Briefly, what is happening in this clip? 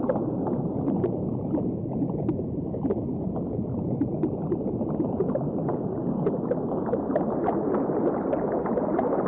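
Underwater ambience of gurgling, bubbling water.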